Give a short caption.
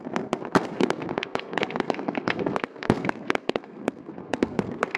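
Professional fireworks display: rapid sharp cracks and bangs in close succession.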